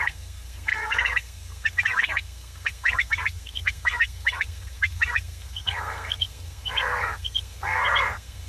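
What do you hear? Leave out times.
Common quail calling over and over.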